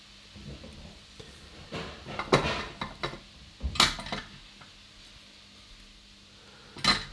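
Small metal tools and parts being picked up and put down on a workbench, clinking and clattering in a few short bursts, with one sharp clack near the end.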